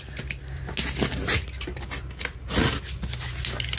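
Scattered light clicks, taps and scrapes from a cardboard shipping box being handled with a plastic utility knife (box cutter) on a table.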